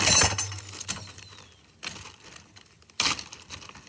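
Hands rummaging through a zip-top plastic bag of VEX robotics parts: plastic crinkling and small metal pieces clinking together. It comes in short clattering bursts, the loudest at the start and another about three seconds in.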